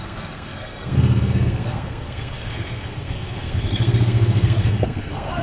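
Motor vehicle engines running close by, a low hum that comes up loudly about a second in and swells again around four seconds.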